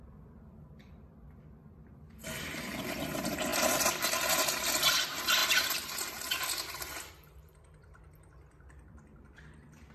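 Kohler Freshman urinal flushing through its flushometer valve: a loud rush of water that starts about two seconds in and cuts off fairly sharply about five seconds later.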